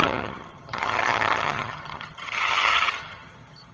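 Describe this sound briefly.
Daylight colour-smoke fireworks going off in salvos.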